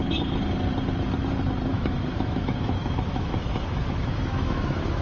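Street traffic with a motorcycle engine running close by, a steady mechanical rumble.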